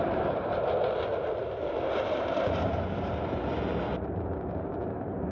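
Loud, steady jet noise from the Blue Angels' four F/A-18 Super Hornets flying in diamond formation. The highest part of the noise falls away suddenly about three and a half seconds in.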